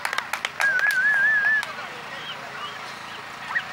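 Sideline spectators clapping, a quick run of claps in the first second, then a wavering high whoop lasting about a second; faint distant shouts from the field after.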